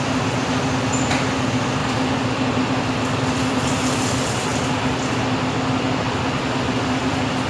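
Steady mechanical rushing noise with a low, even hum, typical of a commercial kitchen's ventilation fan running.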